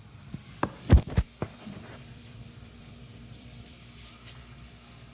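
Handling knocks from the recording camera being set down: a quick cluster of clunks about a second in, the loudest a sharp thump, then a faint steady hum.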